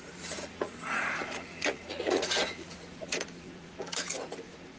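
Steel fish wire being twisted and unwound from a hitch bolt: scraping rubs and several sharp metallic clicks, over a steady low hum.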